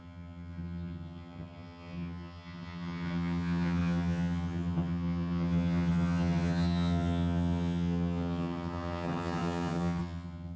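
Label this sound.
race car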